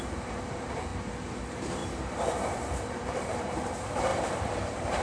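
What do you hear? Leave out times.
Running noise of a JR East E233-3000 series electric commuter train moving along the line: a steady rumble of wheels on rail with light rail-joint clicks and faint steady motor tones.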